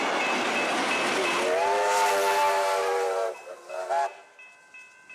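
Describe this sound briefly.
Steam-hauled heritage train passing close, its carriages rolling by with a steady rush and hiss of steam.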